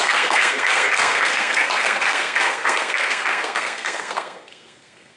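Applause: many people clapping at once, starting suddenly and dying away about four seconds in.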